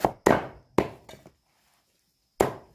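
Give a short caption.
Knife chopping plant stalks.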